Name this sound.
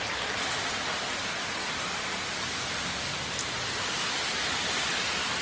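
rain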